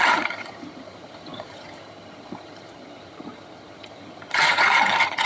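A homemade magnet wheel's rotor arm turning on its pivot past a ring of small magnets. There is a short loud burst just after the start, then faint light ticking as it turns, then a sharp click about four seconds in followed by about a second of noise as the arm sticks at a magnet and hangs.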